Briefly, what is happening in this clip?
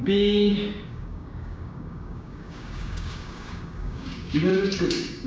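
A man's voice in two short bursts, with one sharp click just before the first.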